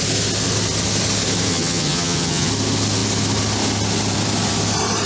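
Case IH 2399 combine harvester running close by while its unloading auger pours soybeans into a truck trailer: a steady engine hum under a loud, even hiss of falling grain.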